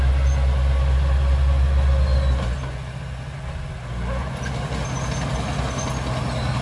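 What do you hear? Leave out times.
Heavy diesel engine of a dump truck or earthmoving machine running with a low steady drone.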